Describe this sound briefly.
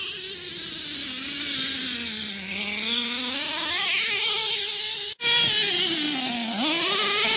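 Small nitro engine of a Redcat Earthquake 3.5 RC truck running, its pitch rising and falling again and again as the throttle is opened and let off.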